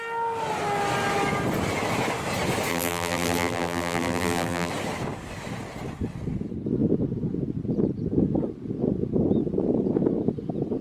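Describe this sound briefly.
Passenger express hauled by a WAP-4 electric locomotive passing close by.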